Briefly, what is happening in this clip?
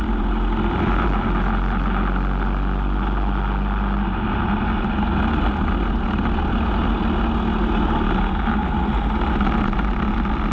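Briggs & Stratton LO206 single-cylinder four-stroke kart engines running at race pace, heard from onboard a kart. The engine note shifts with the throttle through the corners, and other karts run close ahead.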